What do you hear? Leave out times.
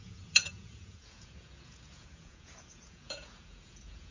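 Kitchenware clinks.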